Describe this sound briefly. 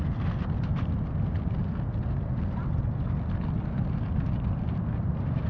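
Steady low wind rumble buffeting the microphone in a sea breeze.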